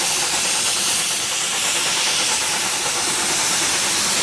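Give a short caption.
Shay geared steam locomotives working hard as they push a long, heavy passenger train up grade: a steady, loud hiss of exhaust and steam.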